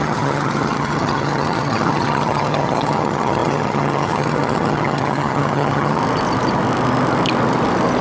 dvorjane, drava river - river flow, power line, birds
25 February 2014, 16:49